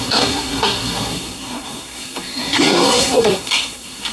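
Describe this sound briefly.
Plastic toy dollhouse pieces being handled: a string of light clicks and knocks as small pieces are set down and moved.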